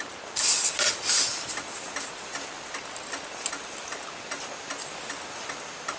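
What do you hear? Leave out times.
Hobby knife scoring through a polystyrene foam pizza tray along a steel ruler, in short scraping strokes.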